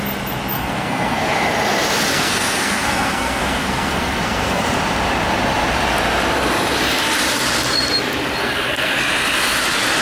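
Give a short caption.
Road traffic on a town street: cars and a van driving past close by, one after another, over a low engine hum.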